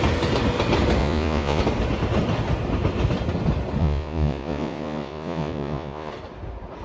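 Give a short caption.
JR 115-series electric train passing close by, its wheels clattering rhythmically over the rail joints.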